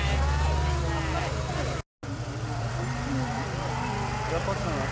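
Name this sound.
car engine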